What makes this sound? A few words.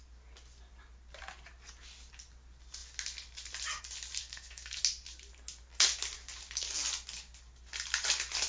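card pack wrapper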